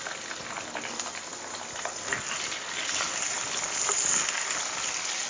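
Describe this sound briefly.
Karamcha (carissa) fruit sizzling in hot mustard oil in a nonstick wok, just added for a fried pickle, with a wooden spatula stirring and clicking against the pan.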